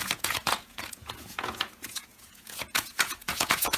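Tarot cards being shuffled by hand, with quick clicks and slides of card against card. The clicks thin out about halfway through and pick up again near the end. A throat clear right at the start.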